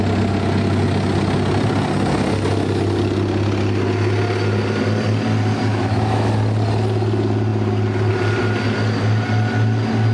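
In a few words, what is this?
tank engine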